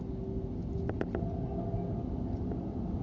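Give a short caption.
Airliner cabin noise during the landing rollout: a steady low rumble of engines and wheels on the runway.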